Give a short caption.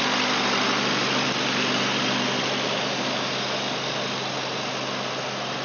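A vehicle engine running steadily at idle, with a broad rushing noise over it; the sound eases off slowly.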